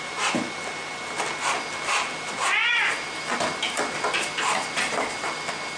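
A cat gives one short meow that rises and falls in pitch, a little over two seconds in, among faint scattered clicks and scratches.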